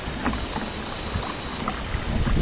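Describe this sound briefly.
Kayak paddle strokes in calm loch water.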